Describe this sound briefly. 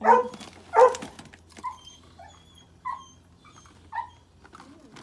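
Dog giving short barks and yips, about six of them.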